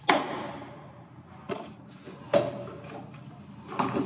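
A plastic jar of tea leaves tossed into the air and caught by hand. Four sharp knocks, each with a short echo off the tiled walls, the first and loudest just after the start and the others about a second or so apart.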